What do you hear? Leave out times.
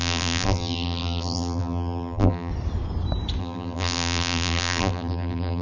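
Three short hissing bursts and a few scattered single knocks.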